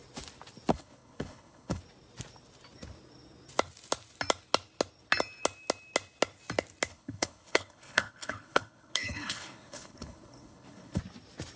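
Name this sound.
knocks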